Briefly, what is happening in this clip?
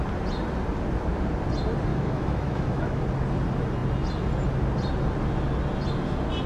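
Small birds giving short, high, falling chirps, about six in all, over a steady low rumble and hiss of outdoor background noise.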